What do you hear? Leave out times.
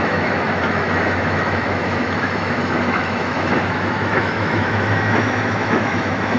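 GM GT22CW-2 diesel-electric locomotive, its two-stroke EMD 645 engine running under load as it pulls a passenger train away from a station.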